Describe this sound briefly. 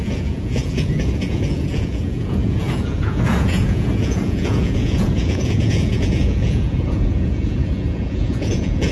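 Freight cars rolling past on jointed track: a steady low rumble with scattered wheel clicks.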